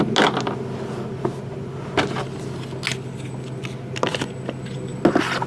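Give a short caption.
Cardboard hobby boxes being handled and set down on a table.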